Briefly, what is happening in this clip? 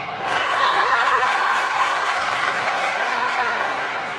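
Volleyball being played in an echoing sports hall: high girls' voices calling and shouting throughout, with sharp thuds of the ball being struck or hitting the floor a few times.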